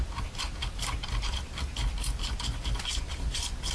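Quick metal clicks, about three to four a second and unevenly spaced, of a ratchet run down on a nut as it is tightened onto the new copper contact bolt of a Land Rover TD5 starter motor solenoid.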